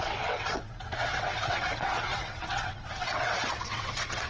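Rustling and crinkling of a kraft paper padded mailer as a plastic-wrapped pack is worked out of it, with small clicks and scrapes; it is loudest about two seconds in and again around three and a half seconds.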